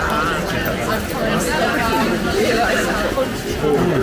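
Background chatter of many overlapping voices from shoppers and stallholders in a busy street market, with no single voice standing out.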